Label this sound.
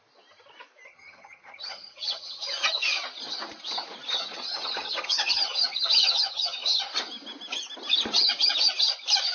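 bird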